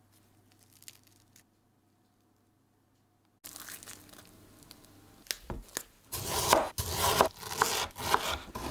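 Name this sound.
knife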